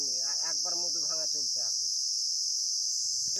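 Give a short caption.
Loud, steady, high-pitched insect chorus droning without a break. A man's voice runs under it.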